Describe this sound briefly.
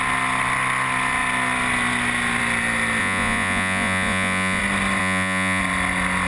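BMW R1200S's boxer-twin engine running hard on track under heavy wind rush.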